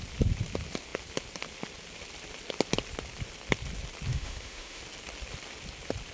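Rain falling: a steady hiss with sharp, irregular drops tapping on a surface close by, and a few short low thuds.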